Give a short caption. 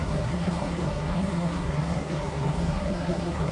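Car ferry's MWM marine diesel engine running steadily, a constant low hum heard inside the wheelhouse.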